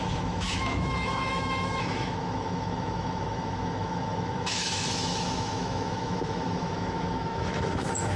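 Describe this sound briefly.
LIRR M7 electric railcar heard from inside its restroom: a steady hum with a constant high whine, with occasional knocks, rattles and short hisses.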